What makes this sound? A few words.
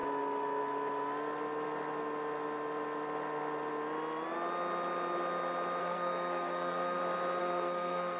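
RC plane motor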